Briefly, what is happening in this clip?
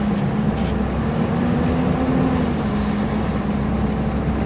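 Scania R730's V8 diesel running under way, a steady drone that wavers up and down in pitch.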